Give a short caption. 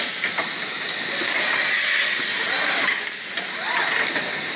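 Pneumatic packaging machine cycling.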